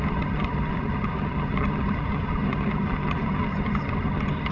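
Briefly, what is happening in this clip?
Diamond Katana DV20's Rotax 912 four-cylinder engine and propeller running steadily, heard from inside the cockpit.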